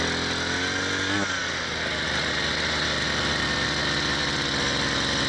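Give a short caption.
Two-stroke brushcutter engine being cranked on full choke with repeated rapid pulls of the recoil starter, each pull a short burst, with no primer bulb fitted so it takes many pulls.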